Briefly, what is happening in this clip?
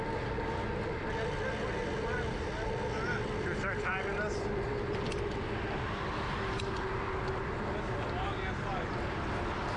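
Wind rushing over an action camera's microphone on a moving bicycle, a steady roar with a constant hum underneath. A few brief chirps come through now and then.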